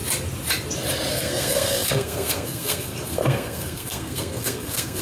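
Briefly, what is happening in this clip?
A hair pick raking through short, coarse hair.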